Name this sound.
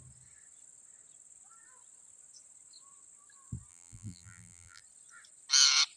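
parakeet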